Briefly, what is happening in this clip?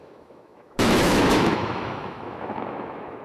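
A 250-shot fan-pattern fireworks cake ('Premiera', 1 to 1.25 inch shots) firing.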